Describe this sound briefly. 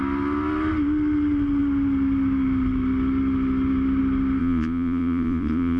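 Aprilia RSV4's V4 engine running hard, heard on board over steady wind rush.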